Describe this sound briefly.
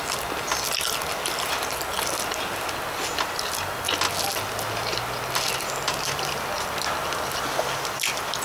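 Chewing and crunching while eating raw green vegetables and sticky rice with spicy raw beef salad, with irregular sharp crunches and mouth clicks, a few much louder than the rest.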